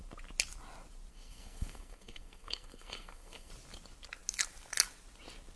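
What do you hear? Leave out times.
Close-miked eating sounds of a soft matcha and red bean cream cake: wet chewing with sharp mouth clicks at irregular intervals.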